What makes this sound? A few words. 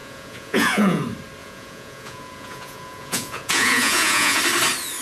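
engine cranking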